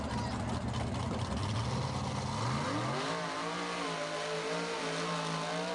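Mud bog truck's engine running low and rough, then revving hard about two and a half seconds in as the truck launches through the mud pit, its pitch climbing and holding high with a slight waver.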